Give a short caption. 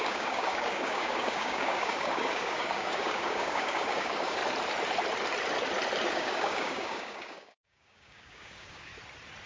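Fast, muddy stream rushing steadily through a stone culvert, its strong current churning white over the rocks.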